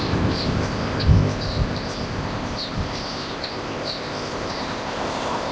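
Outdoor ambience: short, high bird chirps repeating about two or three times a second over a steady background of noise and low rumble.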